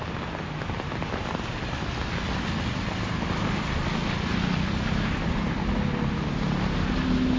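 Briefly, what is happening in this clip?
Steady rain falling, with wind rumbling on the action camera's microphone. A motor vehicle's engine hum comes through in the latter part.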